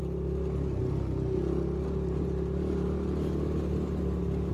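250cc Lida ATV engine running at a steady speed while riding, its pitch holding even throughout.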